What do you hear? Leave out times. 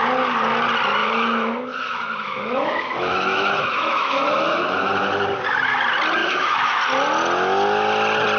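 BMW 530 rally car driven hard on a paved stage. The engine revs up and drops back again and again through the turns, and the tyres squeal as the car slides.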